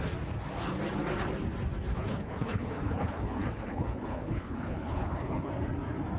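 Jet fighter flying overhead, a steady engine noise whose higher hiss dulls over the seconds as the jet moves off.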